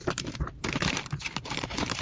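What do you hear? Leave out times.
Clear plastic bags and bubble wrap crinkling and rustling as small items are handled and packed, in irregular spurts with short pauses.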